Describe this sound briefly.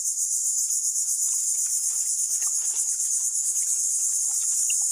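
A steady, high-pitched insect trill, pulsing rapidly. Under it, faint wet slaps and rustles of live catfish being scooped from a plastic crate with a strainer basket.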